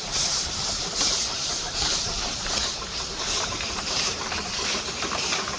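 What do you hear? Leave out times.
A pair of 7¼-inch gauge Tinkerbell miniature steam locomotives working a train slowly past, hissing steam with a slow pulsing chuff.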